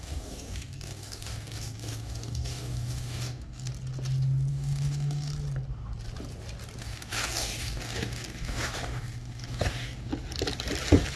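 Plastic packaging bag crinkling as it is handled, with louder rustles in the second half and a sharp tap near the end, over a low steady hum.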